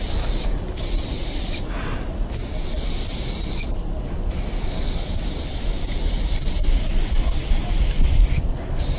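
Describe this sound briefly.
Spray paint can hissing in short strokes, starting and stopping as a graffiti tag is written.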